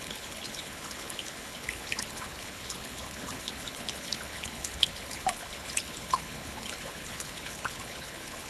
Saint-Martin-de-Nigelles, France - Drouette river
It's the end of a long sad rain. Into an old wash-house and near a farm, the Drouette river flows very quietly.